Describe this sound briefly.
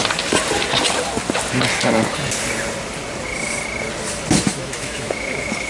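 Scattered knocks and clicks of handling and movement, with faint voices in the background.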